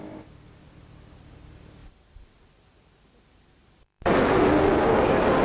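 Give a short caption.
Hiss and static from blank videotape between recordings.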